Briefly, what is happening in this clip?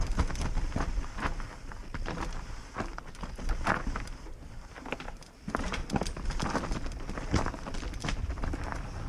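Mountain bike riding down a rough trail: a dense, irregular clatter of tyres over stones and the chain and frame rattling.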